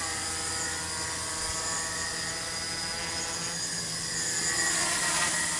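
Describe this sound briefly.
Small tricopter in flight: three brushless 2216 900kv outrunner motors spinning 8x4.5 carbon-fibre propellers, making a buzzing whine whose pitch rises and falls several times as the throttle changes.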